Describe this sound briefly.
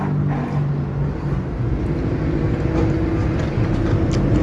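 Road traffic of cars and motorbikes passing close by: an engine's hum.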